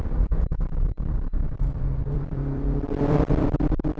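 Mitsubishi Lancer Evolution IX MR's turbocharged four-cylinder engine pulling hard, heard from inside the cabin, its pitch climbing about three seconds in. The recording is very loud and breaks up with many brief dropouts.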